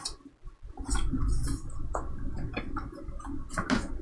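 Pokémon trading cards being slid and flipped through in the hands: faint scattered clicks of card against card, with one sharper click near the end.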